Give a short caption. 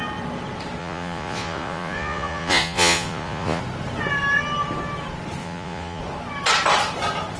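A cat meowing, four short meows spread through, with a few sharp clatters of metal kitchenware between them.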